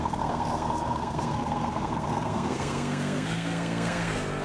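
Ford Mustang drag car launching from the start line at full throttle and accelerating away down the strip. The engine is loud throughout, and its note changes about three seconds in as the car pulls away.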